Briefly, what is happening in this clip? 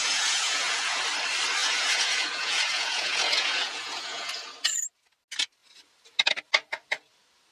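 Drill press with a large spiral wood bit boring a hole through a wooden block.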